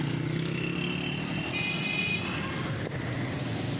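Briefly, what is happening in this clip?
Busy street traffic: a steady low engine drone, with short vehicle horn beeps several times.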